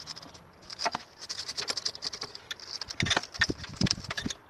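Wire brush scrubbing back and forth on a corroded coolant tube at the water pump: rapid, irregular scratching strokes that start about a second in and grow louder near the end. The tube is seized and is being cleaned so it can be disconnected.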